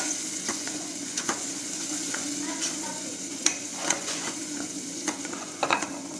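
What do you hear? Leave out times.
Chopped onion and green herbs sizzling in hot oil in a nonstick saucepan while a wooden spatula stirs them, its strokes knocking and scraping on the pan many times. A steady low hum runs underneath.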